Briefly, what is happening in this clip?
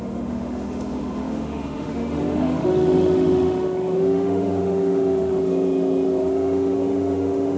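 Bass boat's outboard motor accelerating as the boat gets under way.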